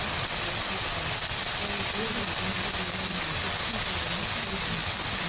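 Steady rain sound with faint spoken affirmations layered underneath it, some at normal speed and some sped up, too quiet to make out.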